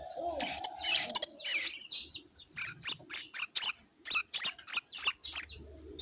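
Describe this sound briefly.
Crimson sunbird (sepah raja) calling.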